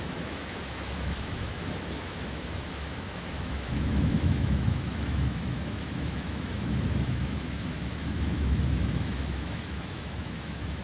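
Thunderstorm: steady rain hiss with a long, low rumble of thunder that swells about three seconds in, surges again later, and fades near the end.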